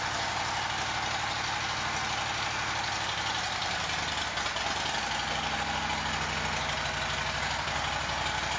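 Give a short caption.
2010 Harley-Davidson Ultra Classic's air-cooled Twin Cam 96 V-twin being started.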